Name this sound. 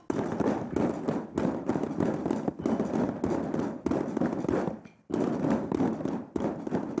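drum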